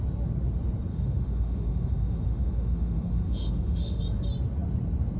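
Steady low rumble of a car creeping forward at walking pace, heard from inside the cabin. About two-thirds in, four short high chirps sound in quick succession.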